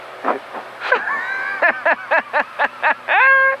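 A person laughing: a drawn-out laugh, then a quick run of short 'ha' bursts, about five a second, ending in a longer one.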